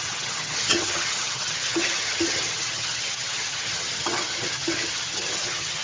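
Pointed gourd and potato pieces sizzling in spiced masala in a metal kadai while a metal spatula stirs them, with a steady sizzle and several sharp scrapes and knocks of the spatula against the pan, the loudest about half a second in.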